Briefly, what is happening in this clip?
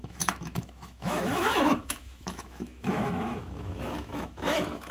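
Zipper on a soft fabric pet carrier being pulled open in a few rasping strokes, with clicks and scrapes of the zipper pull and fabric.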